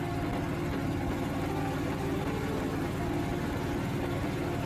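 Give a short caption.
A small engine running steadily under load, its pitch shifting slightly, over a loud, even rushing noise.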